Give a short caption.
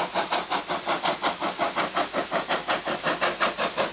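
Steam locomotive No. 5, a 1909 Stephenson-built colliery tank engine, working hard up a steep 1-in-49 gradient with a train.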